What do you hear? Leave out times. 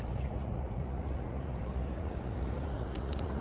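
Steady rushing of shallow creek water around a wading angler, with low wind rumble on the microphone and a few faint clicks.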